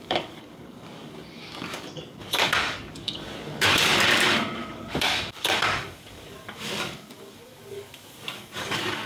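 Metal baking sheet clattering onto an oven rack, with the clunks of the oven door: a few sharp knocks and clicks, and a brief scrape of the pan sliding in about three and a half seconds in.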